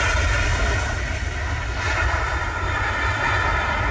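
Jet engines of an Airbus A321 running at high power during its roll along the runway, a loud steady roar with a deep rumble.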